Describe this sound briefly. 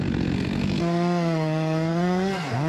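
Gas chainsaw running at high revs while cutting into an oak trunk. Its engine pitch drops and picks back up a couple of times as the chain bites into the wood.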